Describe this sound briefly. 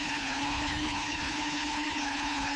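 Motors and propellers of a Cinelog 35 cinewhoop FPV drone whining as it flies.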